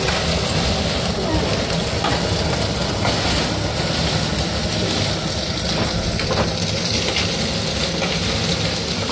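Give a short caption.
A steady hiss with scattered crackles and clicks.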